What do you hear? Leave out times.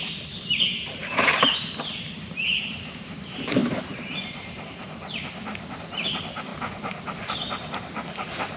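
Brush and stump pile burning: crackling with several sharp pops.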